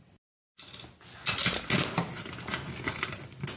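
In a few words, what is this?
cord handling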